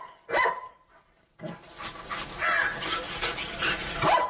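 A dog barking: one sharp bark about half a second in and another, louder, near the end, with continuous noise between.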